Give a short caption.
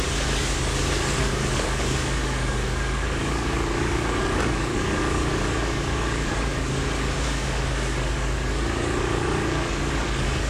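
Yamaha Kodiak ATV's single-cylinder engine running steadily under way, carrying the quad through mud and standing water.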